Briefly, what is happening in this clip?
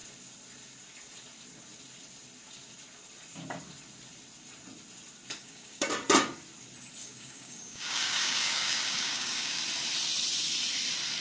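Salmon frying in hot oil in a wide pan.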